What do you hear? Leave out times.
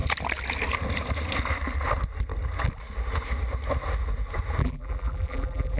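Seawater sloshing and splashing around a camera at the surface as a surfer paddles a surfboard, over a steady low rumble.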